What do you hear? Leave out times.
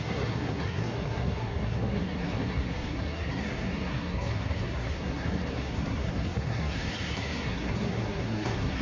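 Freight cars rolling slowly past: steel wheels running on the rails in a steady rumble, with a thin high squeal from the wheels at times.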